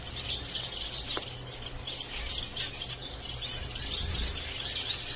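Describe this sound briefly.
A group of caged zebra finches calling: many short, overlapping chirps throughout.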